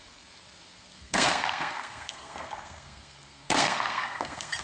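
Two shots from an IMI Desert Eagle pistol in .357 Magnum, about two seconds apart, each followed by a long echo tail.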